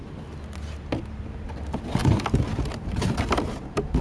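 Handling noise: irregular rustles, clicks and knocks as a cardboard box and a metal muffin tray of poured orgonite are moved about, busiest and loudest in the middle.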